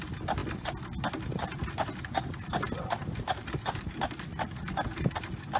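A white carriage horse's hooves clip-clopping on an asphalt road in a steady rhythm, about three strikes a second, over a low, steady rumble.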